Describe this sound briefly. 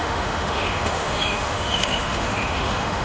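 Mallard ducklings peeping: quick runs of short, high calls, repeated on and off, over a steady background hiss.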